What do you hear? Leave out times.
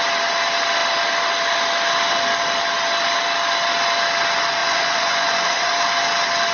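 Cordless impact driver spinning a Pelton wheel's generator motor under a heater load, a steady motor whine.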